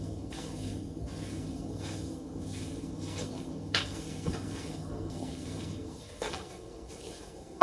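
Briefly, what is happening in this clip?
Wooden spoon stirring a large aluminium pot of thick leafy vegetable soup, knocking sharply against the pot several times.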